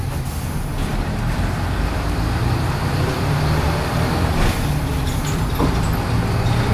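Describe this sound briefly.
1996 Hino Blue Ribbon city bus (KC-HU2MPCA) running along the road, heard from inside the cabin: a steady low diesel engine drone with road noise.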